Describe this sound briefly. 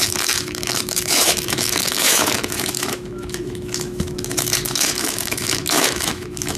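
Foil trading-card pack wrappers crinkling and tearing as packs are ripped open and the wrappers crumpled. The sound comes in repeated bursts with brief lulls.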